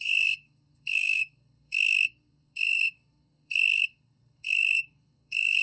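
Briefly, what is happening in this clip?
Broad-winged tree cricket (Oecanthus euryelytra) singing at 22 °C.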